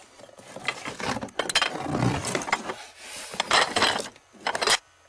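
Rummaging through a box of assorted objects: rustling with many clattering knocks and clicks, stopping abruptly near the end.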